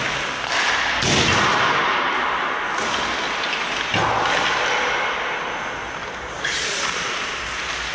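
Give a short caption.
Thuds and knocks of a hockey game in an echoing rink.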